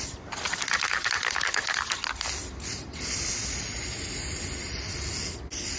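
Aerosol spray paint can shaken, its mixing ball rattling quickly for about two seconds. The can then sprays paint in a steady hiss for a couple of seconds, and sprays again briefly near the end.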